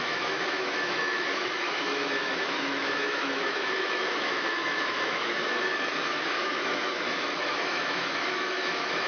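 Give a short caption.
Electric motor and brushes of a Host Liberator carpet cleaning machine running steadily, with a steady high whine over the motor noise.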